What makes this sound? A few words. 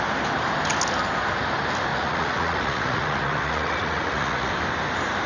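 traffic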